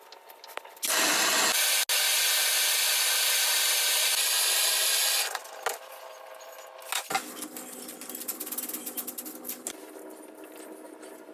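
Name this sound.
gas torch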